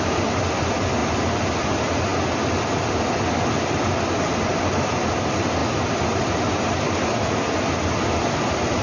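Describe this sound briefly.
Steady rain falling, an even, unbroken hiss of water.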